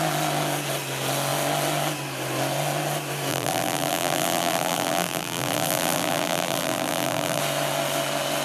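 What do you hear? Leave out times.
Lifted Chevrolet square-body mud truck's engine running at steady, held revs as the truck pushes slowly through deep mud.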